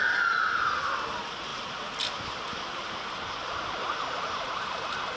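Ambulance siren wailing: one slow cycle that peaks and falls in pitch, fading out about one and a half seconds in. It gives way to steady street noise with a single sharp click near the middle.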